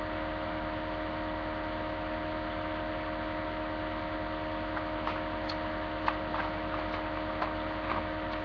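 Steady electrical hum on a webcam microphone, with a few faint clicks in the second half from a plastic CD jewel case being handled.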